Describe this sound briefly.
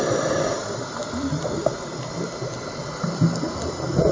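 A scuba diver breathing through a regulator underwater.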